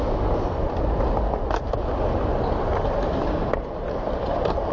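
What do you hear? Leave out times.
Skateboard wheels rolling on concrete.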